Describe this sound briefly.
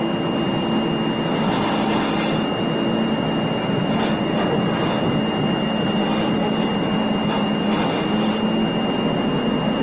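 Pushback tug running under load while pushing an airliner back by its nose gear.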